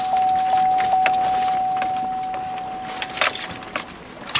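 Keys jingling with light clicks inside a pickup truck's cab, over a single steady tone that fades out over about four seconds.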